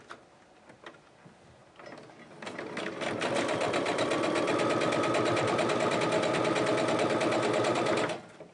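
Electric sewing machine stitching a patchwork seam: after a few light clicks it speeds up about one and a half seconds in, runs at a steady rapid stitch, and stops abruptly near the end.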